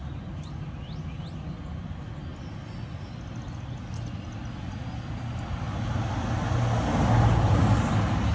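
A motor vehicle driving past: a low engine rumble that swells from about five and a half seconds in, peaks twice, then fades.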